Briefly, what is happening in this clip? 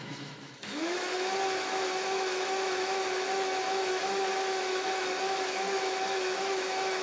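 High-speed blender blending nut milk: it runs at a lower speed.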